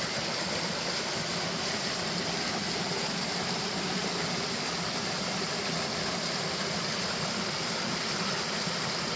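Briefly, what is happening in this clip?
A small creek rushing and splashing over boulders in a short cascade.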